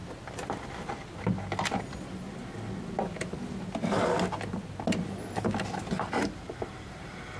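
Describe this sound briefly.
Hands handling a small plastic-cased generator and its wiring: scattered light clicks and taps.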